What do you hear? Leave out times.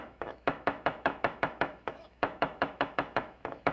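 Chef's knife chopping parsley on a wooden cutting board.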